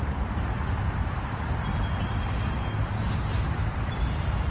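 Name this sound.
ambience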